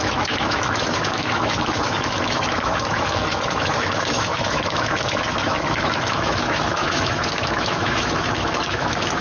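Goat meat and tomato masala sizzling and bubbling as it braises in a karahi: a steady crackling hiss, with two light knocks, about half a second in and again past the middle.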